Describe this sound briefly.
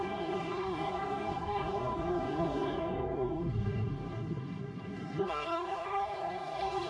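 BNSF GE C44-9W diesel locomotive's multi-chime air horn sounding the grade-crossing signal, long, long, short, long, the last blast held longest.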